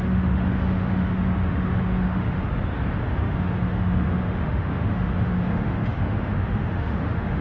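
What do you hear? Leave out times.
Steady low outdoor rumble.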